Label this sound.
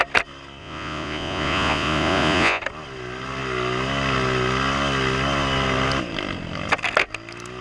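dirt bike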